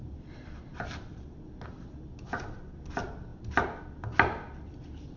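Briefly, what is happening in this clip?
Kitchen knife chopping peeled taro root into cubes on a wooden cutting board, in about eight separate, unevenly spaced strokes.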